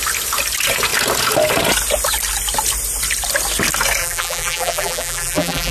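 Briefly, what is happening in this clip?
Tap water running and splashing as vegetables and fresh herbs are rinsed by hand in a metal basin.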